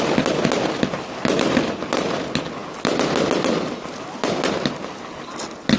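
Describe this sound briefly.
Display fireworks bursting overhead: a rapid, irregular series of sharp bangs, some in quick clusters, with a continuous rumble of echoes between them.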